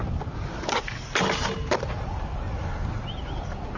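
Skateboard wheels rolling over concrete with a steady rumble. A few sharp clacks come through, about a second and one and a half seconds in, with a louder one near the end.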